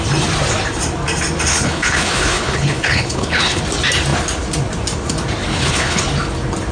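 Toy poodles' claws clicking on a hard wooden floor as they walk and trot: light, irregular ticks.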